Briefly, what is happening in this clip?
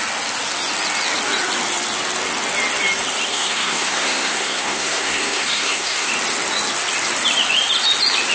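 Steady high-pitched meadow insect sound, like crickets or grasshoppers stridulating.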